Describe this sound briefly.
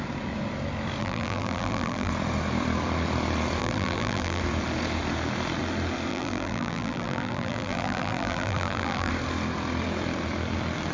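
Several quarter midget race cars with small single-cylinder Honda engines racing around a small oval. Their steady buzzy drone swells and fades as the pack laps.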